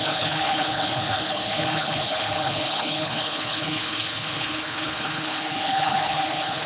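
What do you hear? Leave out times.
Gas hedge trimmer engine running at high speed while cutting a shrub, its pitch shifting slightly as it works.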